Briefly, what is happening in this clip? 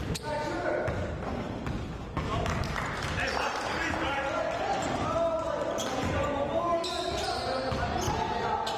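Basketball players' voices, untranscribed, carrying through an echoing gymnasium, with a basketball bouncing on the hardwood floor and a few sharp thuds and sneaker noises in between.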